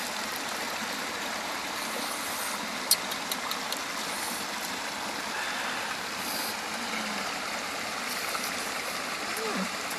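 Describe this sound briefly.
Whole fish deep-frying in oil in a wok over a wood fire.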